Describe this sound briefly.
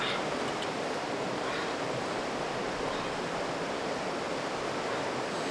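Rushing river rapids: a steady wash of fast-flowing water, with a few faint scattered clicks.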